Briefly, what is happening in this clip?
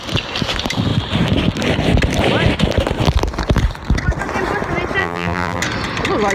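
Handling noise from a phone camera in a waterproof bag.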